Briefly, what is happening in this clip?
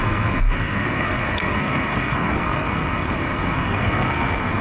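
Steady hiss of distant freeway traffic, heard through a waterproof action-camera housing.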